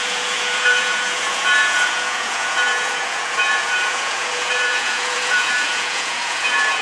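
Lionel toy train running on its track: a steady hiss, with short tones recurring about once a second.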